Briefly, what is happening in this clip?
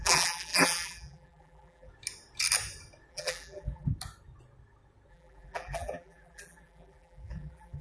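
Hands and a screwdriver working on a stainless-steel fingerprint door lock: scattered sharp clicks, taps and metallic scrapes.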